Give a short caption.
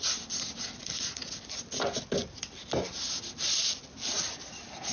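Trading cards being handled by hand: soft rubbing and sliding of card stock with a few light clicks and taps.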